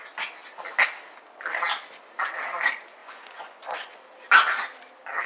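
Chihuahuas barking in play, a string of short sharp yaps coming every second or so.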